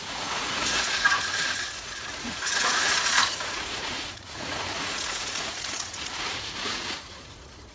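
Broken pieces of roasted multani mitti (fuller's earth clay) poured from a plastic bag into a steel sieve, clattering against the metal mesh and each other. The rattle is loudest in two spells, around one and three seconds in, and dies down near the end.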